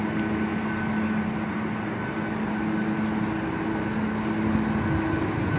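Church bells ringing on, their held tones swelling and fading with no sharp new strikes, over a steady low rumble.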